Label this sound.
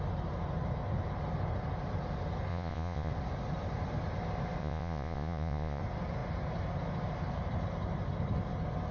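diesel locomotive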